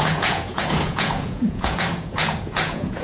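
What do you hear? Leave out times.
Typewriter keys clacking in quick, irregular runs of strokes, some strokes louder than others.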